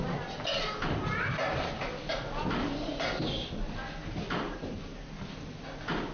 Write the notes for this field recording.
a second recording of the same location, soundmpa nrw - social ambiences and topographic field recordings